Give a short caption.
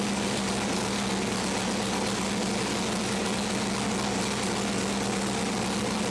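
A 1972 L88 427 big-block Chevrolet V8 with a solid-roller cam runs on an engine dyno.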